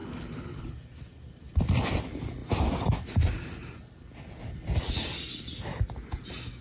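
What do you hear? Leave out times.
Fingers rubbing and scratching across the fabric top cover of a foam shoe insole and squeezing its foam edge, a soft scratchy handling noise.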